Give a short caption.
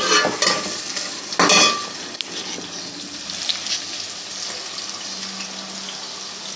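Chopped onions frying in hot oil in a steel pot.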